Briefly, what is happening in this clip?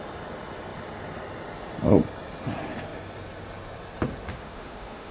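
Propane torch hissing steadily.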